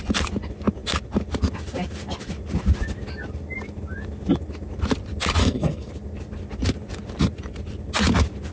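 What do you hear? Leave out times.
Upholstery fabric being handled, rustling as it is pulled and tucked around a chair seat pad, with scattered sharp knocks and clicks.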